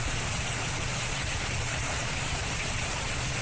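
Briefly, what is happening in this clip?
Steady rain falling, with a few brief low rumbles.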